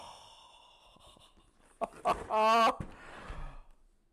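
A man's long breathy exhale, then a drawn-out, wavering 'ooh' of delight lasting about a second.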